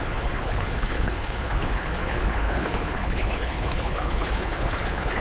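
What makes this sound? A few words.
water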